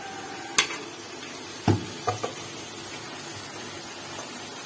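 Raw gizzard and liver pieces going into a pan of hot spiced masala on a gas stove. A sharp metal clink about a second in, then a thud and two lighter knocks of spatula and pan, over a steady faint sizzle.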